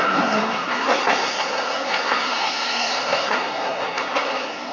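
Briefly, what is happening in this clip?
JR West 223 series electric train pulling out, its wheels clattering over rail joints as the cars pass close by.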